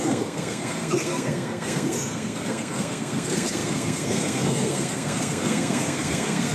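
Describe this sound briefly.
Electric bumper cars driving around the rink: a steady rolling noise of their motors and wheels on the floor.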